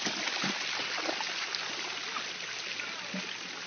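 Steady rush of running water with a few light splashes of small children's feet wading through shallow pool water.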